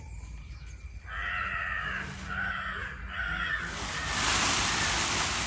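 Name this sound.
crow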